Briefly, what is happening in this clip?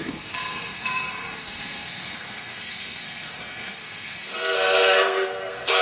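Steam locomotive sound dubbed from a full-size engine: a quieter stretch.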